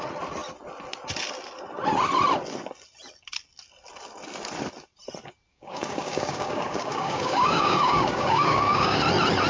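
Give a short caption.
Axial SCX10 Pro RC rock crawler's electric motor and geared drivetrain whining in throttle bursts, rising in pitch as it pulls, with its tyres scraping and crunching over rock and dirt.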